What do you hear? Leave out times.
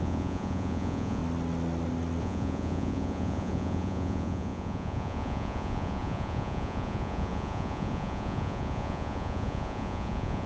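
Cessna 172's piston engine and propeller droning steadily, with a strong even hum on the climb-out.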